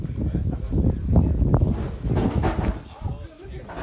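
Indistinct voices talking, over a low rumble.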